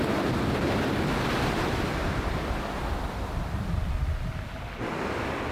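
Sea surf breaking and washing up the beach, with wind rumbling on the microphone. The wash swells up about a third of half a second in and shifts near the end.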